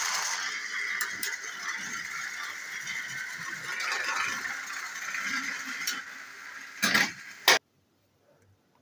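Two battery-powered toy train engines whirring steadily as their motors drive them along plastic track, with rattling from the wheels. Near the end come two loud knocks, then the sound cuts off.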